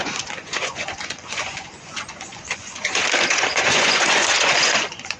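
A packet being opened by hand: a few faint rustles and clicks, then about two seconds of louder crinkling and tearing past the middle.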